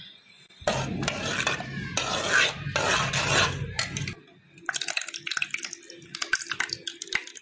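A rough rushing noise for about three and a half seconds, then a spoon stirring in a bowl, clinking against the sides in quick small clicks.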